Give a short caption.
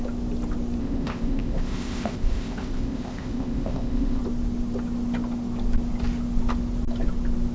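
Electric trolling motor on a small fishing boat humming steadily, over an uneven low rumble of wind and water against the hull, with scattered light clicks and taps.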